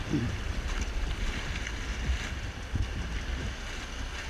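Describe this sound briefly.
Rushing river whitewater as an inflatable raft runs into class III rapids, with water splashing against the bow and wind buffeting the microphone in irregular low thumps.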